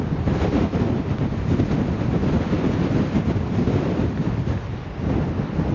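Strong wind buffeting the camera microphone: a loud, gusting low rumble.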